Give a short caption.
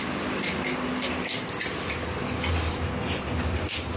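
Scattered sharp clicks and light scrapes from hand work with a snap-off utility knife and the peeled backing of a double-sided-tape velcro strip on a window frame, bunched early on, with a louder single click later.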